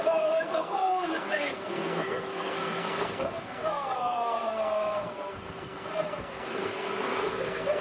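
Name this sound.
shop vac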